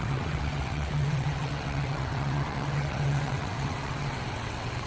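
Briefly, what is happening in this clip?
Steady motor-vehicle noise: a low engine hum under an even rush of road noise, holding level throughout.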